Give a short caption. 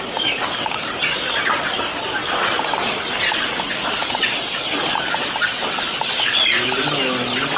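A flock of domestic chickens clucking and chattering continuously.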